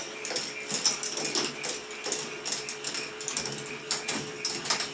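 K'NEX ball machine running: a stream of irregular clicks and rattles from balls moving through the plastic tracks and lifts, over a steady hum.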